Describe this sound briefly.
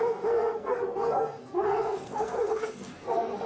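A large pack of hunting hounds baying together, many voices overlapping in a loud, continuous chorus.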